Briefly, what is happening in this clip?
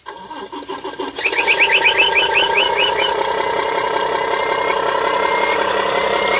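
Birds chirping over a steady hiss.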